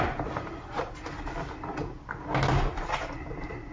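Plastic handling noise as a credit card is worked along the edge of an all-in-one PC's display panel to unclip it: faint scrapes and light clicks, with a short run of sharper clicks a little past halfway.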